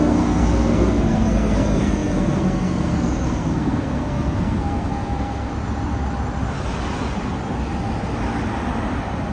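Street traffic: a motor vehicle passes close by, its engine note falling in pitch as it draws away and fades, over a steady traffic rumble.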